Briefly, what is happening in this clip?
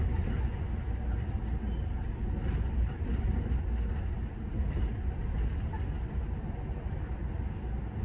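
City bus driving, with a continuous low engine and road rumble.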